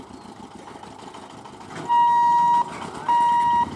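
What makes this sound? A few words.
warning buzzer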